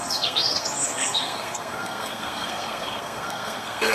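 A songbird singing a few quick swooping whistled phrases in the first second and a half, then fainter short chirps, over steady outdoor background noise.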